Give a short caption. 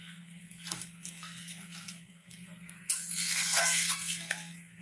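Flat metal spatula stirring and scraping through wet curry in a karahi.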